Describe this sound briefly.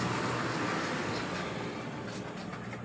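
A motor vehicle passing by.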